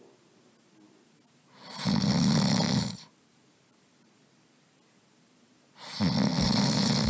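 A person snoring: one long snore about one and a half seconds in, silence, then another starting near the end.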